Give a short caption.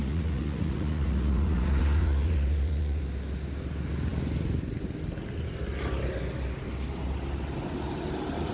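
Motorcycles and scooters passing on a city street.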